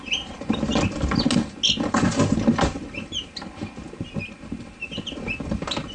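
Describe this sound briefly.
Cheonggye chickens giving soft, frequent short chirps and clucks.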